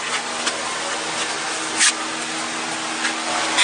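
Plastic spreader scraping Bondo body filler across a car's metal quarter panel in short strokes, with two sharper swipes, one about two seconds in and one near the end. A steady low hum runs underneath.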